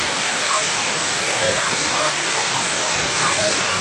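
Steady rushing of the Rain Vortex, a very tall indoor waterfall, pouring down into its pool, with a faint murmur of distant voices over it.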